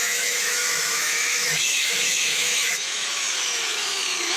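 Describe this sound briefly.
Angle grinder with a cut-off wheel cutting through the rusted steel rocker panel of a Chevy Silverado 2500 HD, its whine wavering in pitch as the wheel bites.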